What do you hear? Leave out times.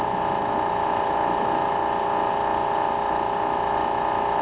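A steady mechanical drone, like a running pump or motor, with a strong even hum.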